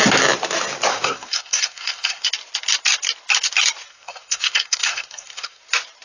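15 mm wrench clicking in quick, uneven ticks as it unscrews the door-jamb dome-light switch from a Jeep Cherokee XJ's door pillar, after a second or so of rustling handling.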